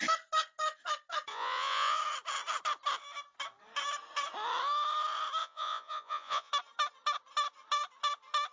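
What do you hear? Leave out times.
Hen cackling.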